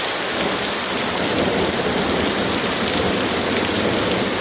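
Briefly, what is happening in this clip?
Steady rain falling, an even hiss.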